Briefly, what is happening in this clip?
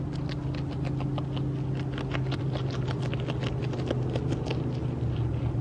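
Beaver chewing leaves held in its front paws: quick, irregular crunching clicks. Under it runs a steady low hum.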